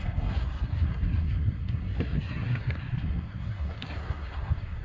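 Wind buffeting the microphone as a steady, uneven rumble, over water splashing and lapping around a kayak on the water.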